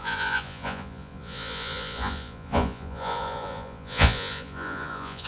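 A person eating with a spoon close to the microphone: breathy puffs and exhales, a sharp spoon click near the middle, and a louder knock followed by a puff of breath about four seconds in.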